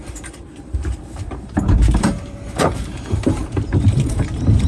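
Camper entry door being unlatched and opened, with a few sharp clicks and knocks about two seconds in, then footsteps and low thumps as someone steps out through the doorway.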